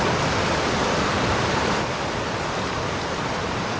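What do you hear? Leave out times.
Fast mountain creek rushing over rocks.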